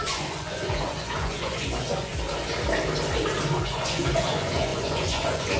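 Water splashing and running as a small wet puppy is washed and scrubbed by hand on a tiled bathroom floor.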